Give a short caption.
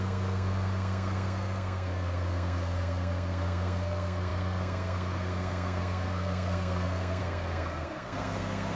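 Komatsu D53P bulldozer's diesel engine running hard.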